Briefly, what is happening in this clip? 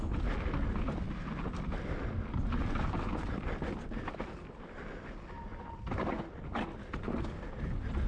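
Downhill mountain bike ride.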